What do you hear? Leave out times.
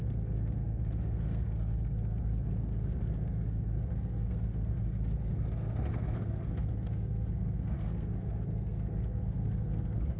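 The Cessna 402C's twin turbocharged six-cylinder piston engines run steadily while the plane taxis, heard from inside the cabin as a constant low drone with an even hum.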